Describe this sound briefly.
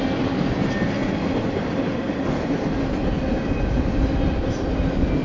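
A double-stack container train's well cars rolling past: a steady rumble of steel wheels on the rails with rhythmic clacking as the trucks pass, swelling and easing slightly as the cars go by.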